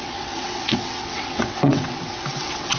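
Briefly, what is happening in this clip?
Mostly quiet, with a few scattered small clicks and taps.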